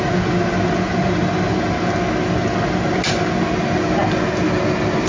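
Steady low background hum with a single sharp click about three seconds in, as the gas stove's burner knob is turned off.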